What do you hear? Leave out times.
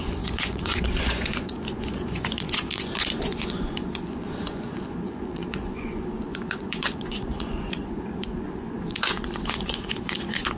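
Trading card pack wrapper crinkling and tearing as a pack is opened, with light clicks of cards being handled and flipped.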